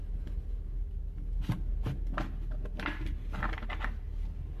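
Light clicks and scrapes of small chainsaw parts being fitted by hand, a scattered handful starting nearly two seconds in, over a low steady hum.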